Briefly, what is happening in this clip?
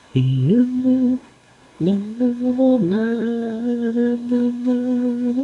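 Unaccompanied female voice singing long held notes with no instruments, an isolated vocal track.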